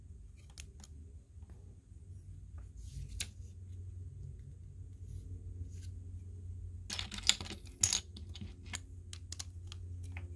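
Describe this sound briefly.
Small hard plastic Lego pieces clicking and clattering as they are handled and pressed together during building. The clicks are scattered.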